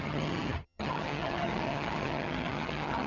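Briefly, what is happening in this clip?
Steady road-traffic rumble with faint voices in the background.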